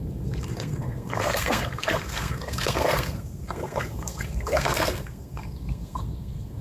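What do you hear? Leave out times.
A hooked carp thrashing at the water's surface close to the bank, throwing up splashes.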